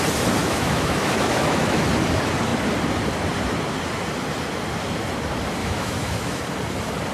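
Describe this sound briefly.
Sea waves breaking and washing up a pebble beach.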